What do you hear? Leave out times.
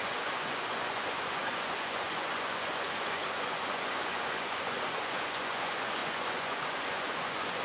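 A river stream rushing steadily, an even wash of running water.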